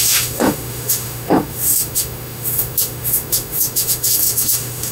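Grooming shears snipping through a standard poodle's curly coat in faint, quick, irregular snips. A soft knock comes right at the end.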